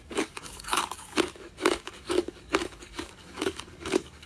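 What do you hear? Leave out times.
A person biting and chewing hard ice.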